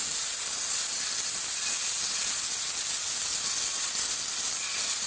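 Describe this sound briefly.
Oxy-fuel cutting torch hissing steadily as its oxygen jet cuts through thick steel plate.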